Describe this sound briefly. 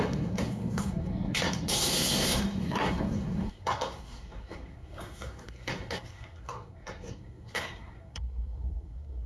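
Bathroom sink tap running in short bursts as empty plastic tubes are rinsed out, water splashing into the basin and a plastic cup.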